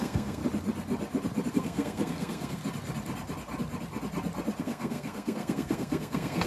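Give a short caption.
Coloured pencil shading on paper in quick back-and-forth strokes, faint and steady.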